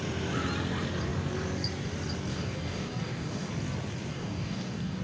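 Steady low rumble of street traffic, with a few faint light clicks about one and a half seconds in.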